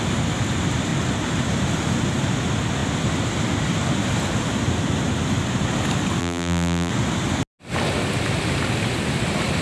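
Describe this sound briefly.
Steady rush of fast-flowing river water spilling from a dam's open sluice gates.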